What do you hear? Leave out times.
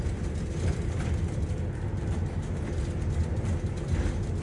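Interior running noise of an Alexander Dennis Enviro400 MMC double-decker bus on the move: a steady engine and road hum.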